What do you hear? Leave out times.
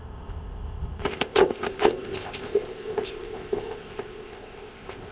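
Handling noises.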